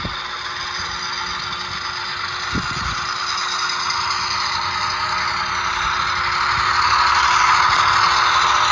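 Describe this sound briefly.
Motor and helical gears of an HO scale Walthers Mainline EMD NW2 model locomotive whirring as it runs along the track, growing louder as it draws close.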